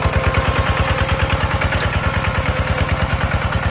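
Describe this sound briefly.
Kubota walk-behind tractor's single-cylinder diesel engine chugging at a steady speed under load while it pulls a plough through dry soil.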